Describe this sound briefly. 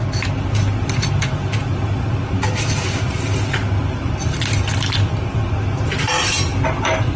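Fried tapioca chips being stirred and tossed with chilli powder in a dish, with scattered clinks and scrapes against the dish over a steady low hum.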